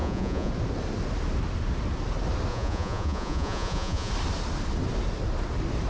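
Strong wind buffeting the microphone over heavy surf breaking against a rock ledge, with a wave crashing and spraying up about three to four seconds in.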